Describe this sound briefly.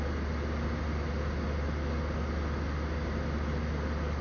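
Airbus A319 cabin noise in flight, heard beside the wing: a steady drone from the jet engines and airflow with a strong low hum.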